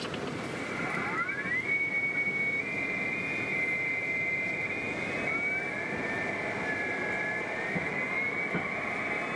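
High electric-motor whine: it glides up in pitch about a second in and holds. It sags and climbs again later, then rises once more near the end, over a steady bed of low noise.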